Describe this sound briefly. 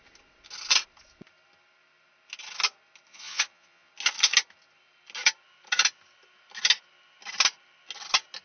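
Cordless drill-driver driving wood screws through the shelf's bottom panel into its wooden frame, in about ten short bursts with pauses between.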